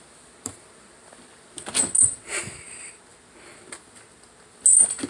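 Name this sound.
handling noise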